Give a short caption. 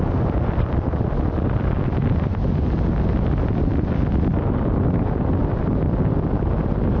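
Steady rush of wind on the microphone over the road and tyre noise of a Ram pickup truck driving along a snowy road.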